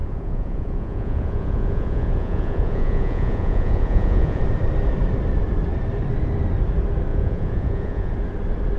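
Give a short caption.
A steady low rumble with a faint high tone that wavers slowly up and down above it.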